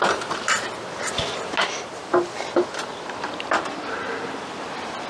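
Irregular light knocks and clicks as a large solar panel is handled and lifted up against a trailer, with one sharper knock about one and a half seconds in.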